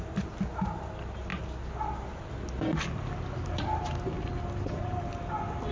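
A steel spoon knocking and scraping against the rim of a large steel vessel while scooping thick idli batter: a few scattered sharp clicks, the loudest about two and a half seconds in.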